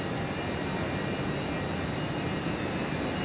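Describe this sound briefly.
Steady, even running noise of trains standing at the platforms of a big station train shed, with a few faint steady high whines over it.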